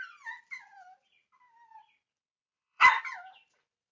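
A puppy whimpering in a few short cries that fall in pitch, then one loud, sharp yip about three seconds in.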